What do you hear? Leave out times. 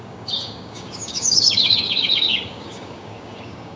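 Wren singing.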